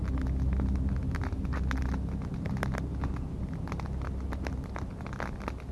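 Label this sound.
campfire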